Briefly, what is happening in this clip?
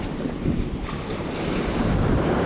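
Small surf waves washing up over the sand, with gusty wind buffeting the microphone.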